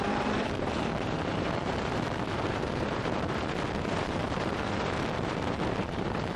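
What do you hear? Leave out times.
Ginetta race car's engine running hard under racing load, heard from inside the open cockpit with a dense rush of wind and road noise.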